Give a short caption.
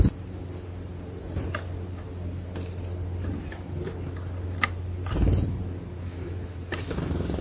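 Eurasian nuthatches and tits at a wooden bird feeder: a few short, high calls with soft taps and knocks.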